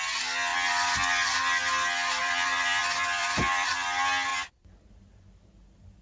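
Electric hair clipper with a comb guard buzzing steadily as it cuts short hair, with a knock about a second in and a sharper one past halfway. The buzz stops abruptly about two-thirds of the way through, leaving faint room tone.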